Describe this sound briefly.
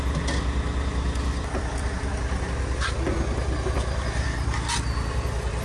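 A large diesel engine of heavy machinery running steadily with a low, even throb. Scattered light metallic clinks of steel bolts being handled come through over it.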